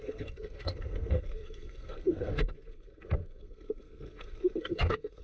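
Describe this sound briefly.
Underwater water noise during a freedive: gurgling water with a steady hum.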